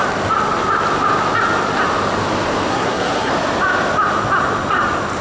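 A crow cawing in two series of about four harsh calls, over a steady hiss from a burning smoke grenade.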